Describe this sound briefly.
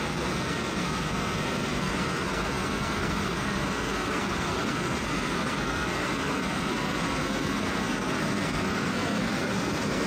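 Drying blowers of a WashTec SoftCare Pro rollover car wash running, a loud, steady rush of air during the drying stage of the wash.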